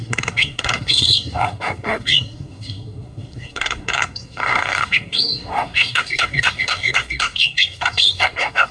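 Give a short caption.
Male Javan myna (jalak kebo) singing a fast, near-continuous run of harsh squawks, chattering notes and quick whistled sweeps.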